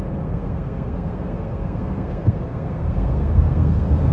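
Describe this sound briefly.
City street traffic noise picked up from a car roof.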